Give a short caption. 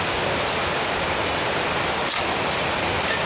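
Steady high drone of insects.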